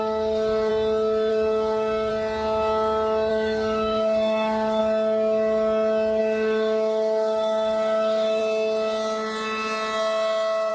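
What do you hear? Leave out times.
ACA Allertor 125 rotating tornado siren with an 8/12-port chopper winding up.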